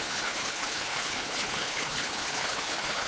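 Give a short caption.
Steady rain falling, an even hiss of many drops that holds level throughout without letting up.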